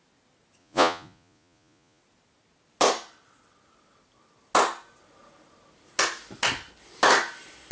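A slow clap: single hand claps about two seconds apart that come closer and closer together, breaking into rapid clapping near the end.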